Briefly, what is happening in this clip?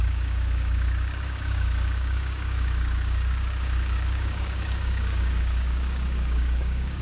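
Land Rover Discovery engine running at low, steady revs as the 4x4 crawls slowly along a steep, sloping off-road track, a constant low rumble.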